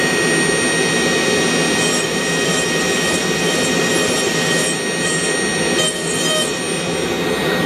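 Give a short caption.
SMC Tornado 1000 dust collector running steadily, with the high whine of a Gesswein Power Hand 3 carving handpiece spinning a small diamond bit that grinds into the wood as the feathers are thinned.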